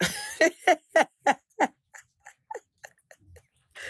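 A woman laughing: a quick run of about six "ha" pulses in the first two seconds, trailing off into faint breathy bits.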